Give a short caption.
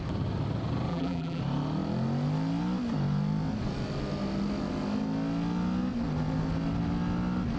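2017 Kawasaki Ninja 650's parallel-twin engine on its stock exhaust, pulling hard with the engine note climbing.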